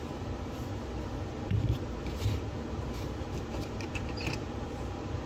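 Steel pistol magazines handled and set down on a cardboard-covered table: one sharp knock just under one and a half seconds in, a couple of lighter clicks right after, then soft handling taps.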